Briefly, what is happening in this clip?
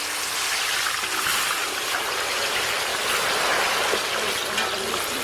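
Potato slices deep-frying in hot oil in an iron kadai.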